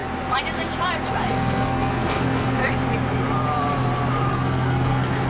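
Bus engine running steadily, heard from inside the passenger cabin while riding. It is a low drone that grows a little stronger about halfway through, with passengers chattering in the background early on.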